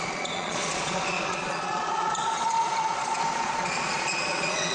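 Badminton doubles rally: sports shoes squeaking on the court floor in short high squeals, with sharp racket strikes on the shuttlecock.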